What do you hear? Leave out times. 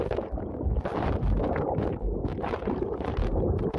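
Churning river water in a rapid, heard from inside the water after a kayak capsize.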